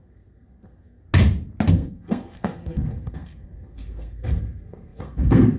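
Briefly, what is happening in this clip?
A small ball thrown against a wall and hard floor, bouncing and being caught.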